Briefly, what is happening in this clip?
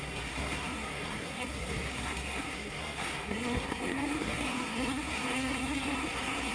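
2013 KTM 500 EXC four-stroke single-cylinder dirt bike engine running under load on a dirt trail, with wind buffeting the microphone.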